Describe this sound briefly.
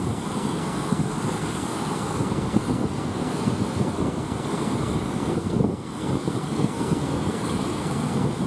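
Large waves breaking and rolling in, with strong sea wind blowing on the microphone: a loud, steady wash of noise.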